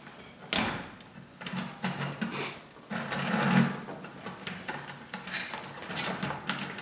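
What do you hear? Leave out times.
Hands handling ignition wires and metal connectors on a truck firewall: irregular clicks, knocks and rattles.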